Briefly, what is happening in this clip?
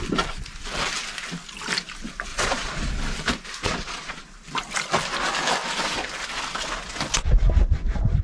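Large, thin, dry sheets of flatbread and the plastic sheet under them crackling and rustling as they are handled, folded and stacked, in irregular crinkly bursts.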